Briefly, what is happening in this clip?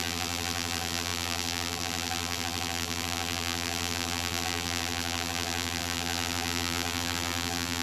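Large band saw mill running steadily while sawing timber into thin boards, a loud, even machine sound without a break.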